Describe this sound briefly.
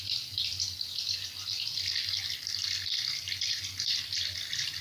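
Water from a floating-tap fountain pouring in a steady stream and splashing onto wet pebbles in a basin, with a low steady hum underneath.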